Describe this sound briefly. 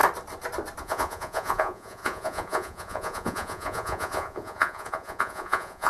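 Plastic case of a Philips CM8833 CRT monitor being handled as its front-panel switches are worked into place: irregular scraping, rubbing and clicking of plastic parts.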